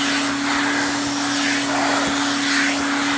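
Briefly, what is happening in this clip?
Vacuum cleaner running with a grooming brush attachment drawn through a dog's long coat: a steady motor hum under a rush of air that swells and fades as the nozzle moves through the fur.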